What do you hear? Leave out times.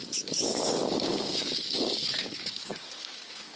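A bicycle being ridden: a steady crackle of tyres and drivetrain with scattered sharp ticks from the chain and derailleur.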